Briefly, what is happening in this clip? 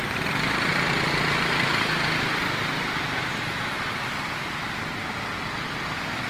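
Steady road noise from a motorcycle riding through congested street traffic: its engine running.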